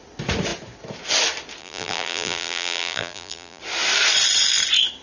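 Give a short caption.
Irregular clicks, knocks and clatter from a budgie cage and its food dish being handled.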